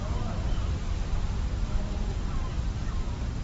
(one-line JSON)
{"title": "Tallinn, Volta", "date": "2011-07-04 23:40:00", "description": "tram station volta, tallinn. ambience at night", "latitude": "59.44", "longitude": "24.72", "timezone": "Europe/Tallinn"}